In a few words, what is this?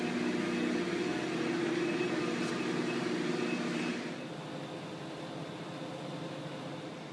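crane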